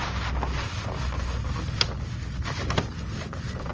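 Paper towel rubbing and wiping oily grass residue off the mower engine around its valve cover, with two light knocks about two and three seconds in, over a steady low hum.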